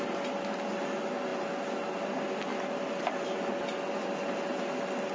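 Single-die paper plate making machine running: a steady mechanical hum with a constant whine, and one sharp click a little past three seconds in.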